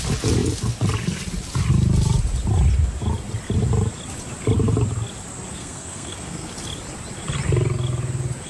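Lions snarling and growling at close range in several short, harsh outbursts, with a quieter lull in the middle: an aggressive squabble over a kill as a young male muscles the lionesses off their carcass.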